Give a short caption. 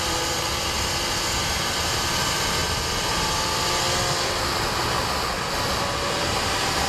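Sport motorcycle engine at track speed, heard from an onboard camera under heavy wind noise; the engine note climbs and drops again and again as the rider works the throttle and gears.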